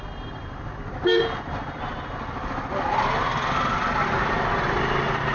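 A short single toot of a vehicle horn about a second in, over street traffic noise that grows louder from about three seconds in.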